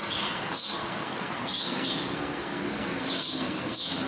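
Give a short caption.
A small bird giving short, high, falling chirps, about a dozen of them at irregular intervals, over faint background hiss.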